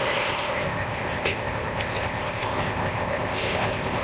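A boat's motor running with a steady low drone, over an even hiss of wind and water.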